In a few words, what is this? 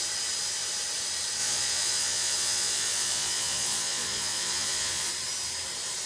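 hair dryer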